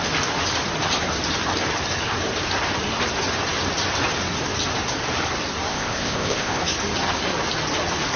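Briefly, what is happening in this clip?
Steady rain falling, with many small drop ticks hitting a surface through an even hiss.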